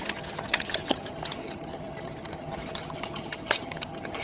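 Folded origami paper units handled and slotted into one another: faint paper rustling with small scattered ticks, and a louder brief rustle near the end.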